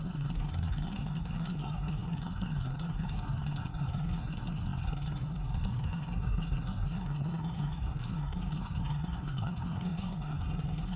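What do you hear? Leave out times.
Engine of a motorized outrigger fishing boat (bangka) running steadily under way, a constant drone with no change in pitch.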